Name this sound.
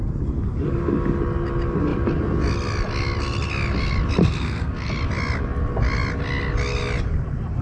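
bird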